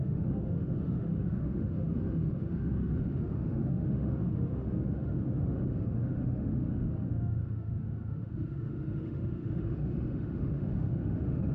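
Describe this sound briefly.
Motor vehicle driving along a road, recorded on board: a steady engine hum over road and wind noise.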